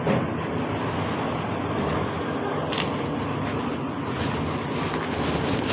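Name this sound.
background noise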